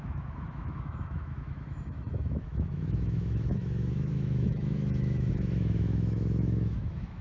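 A vehicle running close by: a low, steady-pitched hum that swells about three seconds in and drops away near the end, with a couple of knocks just before it builds.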